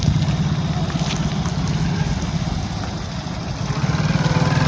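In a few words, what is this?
motorcycle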